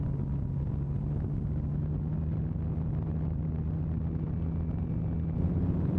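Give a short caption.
Radio-controlled Sopwith Camel model's engine and propeller running steadily in flight.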